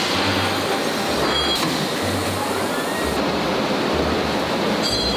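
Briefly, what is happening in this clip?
Steady, loud factory machine noise that changes abruptly several times.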